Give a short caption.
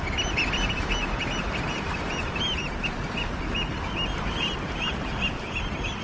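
A group of birds calling: many short, high notes that rise and fall, repeated rapidly in overlapping runs, over a low steady rumble.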